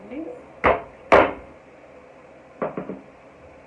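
Sharp knocks of things put down on a tabletop while food is prepared, among them a glass bottle set down: two loud knocks about a second in, the second the louder, then a softer cluster of knocks near three seconds.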